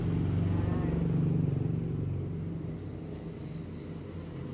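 A motor vehicle engine running close by, a steady low rumble that is loudest about one and a half seconds in and then eases off.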